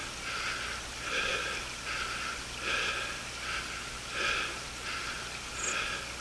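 Heavy, rhythmic breathing close to the microphone, a soft breath in and out about every three quarters of a second, as of a person winded from climbing a steep slope.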